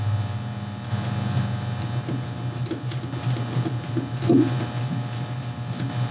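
Small screwdriver and fingers working tiny screws out of a small blower fan's housing: faint clicks and handling taps, with one louder knock about four seconds in.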